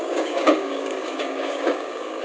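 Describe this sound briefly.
Tractor engine running steadily while pulling a trailer, with a couple of sharp knocks.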